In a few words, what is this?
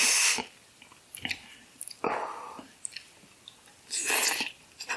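chewing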